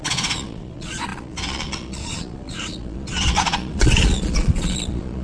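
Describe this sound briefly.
Red-vented bulbuls calling at a feeding.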